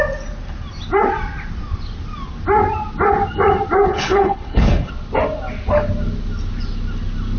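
A dog barking repeatedly in short barks, with a single loud thump about four and a half seconds in.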